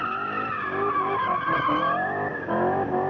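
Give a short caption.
BMW M5 E39's 4.9-litre V8 revving hard while its rear tyres spin and squeal through a smoky donut.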